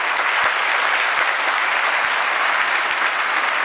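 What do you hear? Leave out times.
A large audience applauding.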